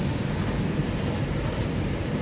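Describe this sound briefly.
Jack 58450B double-needle industrial sewing machine running, stitching a tape onto fabric, heard as a steady low machine hum.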